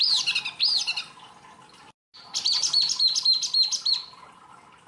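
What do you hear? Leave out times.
Caged wambi mini songbird singing vigorously. It gives a string of separate high phrases of rapid trills, quick repeated notes and falling slurred whistles.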